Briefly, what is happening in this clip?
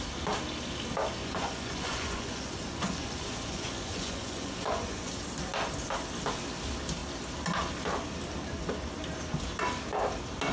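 Sliced bell peppers, onion and tomato sizzling in oil in a nonstick frying pan while being stirred with a spatula.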